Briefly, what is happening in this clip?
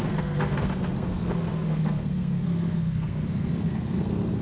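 Honda CBR250RR motorcycle engine running under way, its pitch rising and falling as the rider opens and closes the throttle, with wind noise on the microphone.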